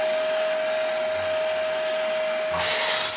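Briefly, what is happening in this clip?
Makita 10-inch sliding miter saw running with its dust extraction, a steady motor whine with a hiss.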